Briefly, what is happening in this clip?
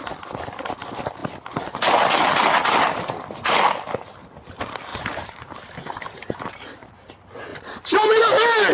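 Rapid footfalls and equipment rattle as a police officer runs, picked up on a body-worn camera.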